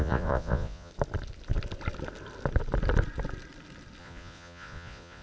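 Water splashing and gurgling, with irregular sharp splashes through the first three seconds, then quieter.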